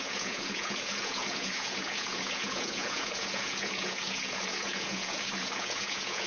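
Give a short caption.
Water running from a tap into a bathtub as it fills: a steady, unbroken rush of water pouring and splashing into the tub.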